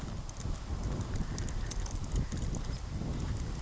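Footsteps in fresh snow, a run of soft thumps with small crisp clicks, over a steady low rumble of wind on the microphone.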